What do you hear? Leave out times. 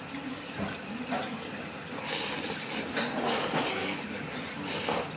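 Ramen being eaten: noodles slurped from a bowl of broth in several short, irregular bursts, with chopsticks stirring the soup between them.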